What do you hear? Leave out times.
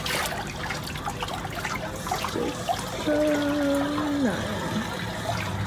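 Water trickling steadily in a small heated rooftop pool, a gentle continuous wash.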